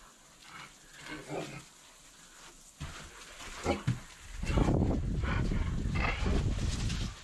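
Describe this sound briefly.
Two dogs close by, making small animal noises as they move about.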